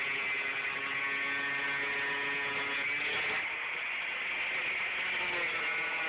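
Electric angle grinder with an abrasive disc cutting into a car's sheet-metal fender. Its steady motor whine shifts in pitch about halfway through and again near the end as the disc is worked along the wheel-arch edge.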